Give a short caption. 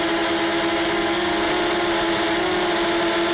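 Brushless motors and propellers of a ZMR250 racing quadcopter, heard from its onboard camera.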